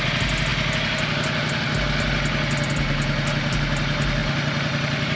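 Ducati XDiavel's 1262 cc L-twin engine idling steadily, heard from the rider's seat.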